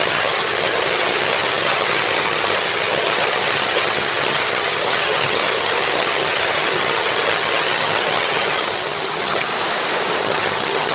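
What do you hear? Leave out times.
Mountain stream rushing over rocks through shallow riffles: a steady, loud rush of water.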